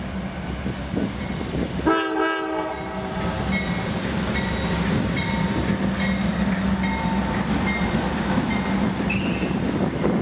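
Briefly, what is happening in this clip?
Long diesel freight train passing close, led by a Norfolk Southern Dash 9-40CW with a consist of SD60, SD90/43MAC, SD70ACe and SD70M locomotives.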